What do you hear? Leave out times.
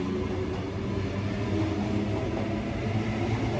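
Sydney Trains Tangara electric train (sets T95 and T52 coupled) pulling out past the platform: a steady rumble of wheels on rail, with a motor whine that rises in pitch as the train picks up speed.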